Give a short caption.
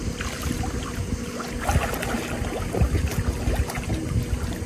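Swimming-pool water sloshing and splashing as a swimmer paddles through it, with a low wind rumble on the microphone.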